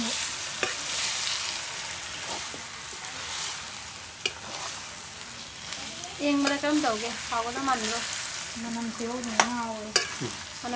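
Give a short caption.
Chicken curry sizzling and frying in a metal pan while a metal spoon stirs it, scraping and clicking against the pan. Several short squeaky sliding tones come and go over the sizzle.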